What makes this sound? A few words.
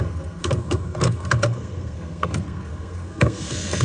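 knocks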